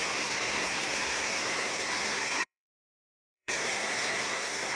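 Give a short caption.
River whitewater in flood, a steady rush of water churning over boulders and small falls.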